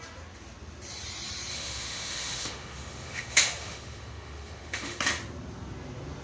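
A glass cutter scoring a sheet of glass along an aluminium straightedge: a gritty hiss of under two seconds. Then comes one sharp knock as the aluminium straightedge is lifted, and two clacks as it is laid down on the table, over a steady low hum.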